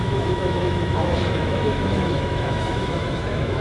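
Radio-controlled model Case IH 4994 tractor driving under load while pulling a six-furrow plough through sand. It gives a steady high whine that fades shortly before the end, over a low rumble and the murmur of voices.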